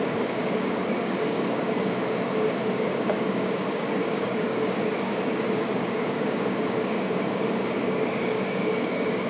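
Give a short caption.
Steady flight-deck noise of a Fokker 100 airliner in flight on approach. It is a constant rushing hiss of airflow, air conditioning and engines, with several steady whining tones through it.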